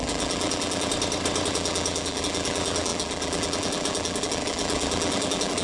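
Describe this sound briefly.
British Seagull Silver Century single-cylinder two-stroke outboard running steadily with a fast, even firing beat, its propeller churning water in a test bin. This is its first run after restoration.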